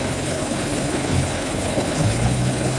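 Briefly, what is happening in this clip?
Wood-Mizer portable band sawmill running steadily, its engine and band saw head going without a break.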